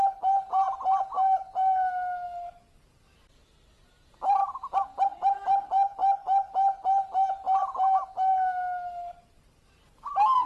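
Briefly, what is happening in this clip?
Zebra doves (Bangkok-line perkutut) singing.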